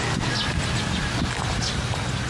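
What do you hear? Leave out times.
Knife cutting cauliflower on a thick round wooden chopping board: a handful of irregular wooden knocks.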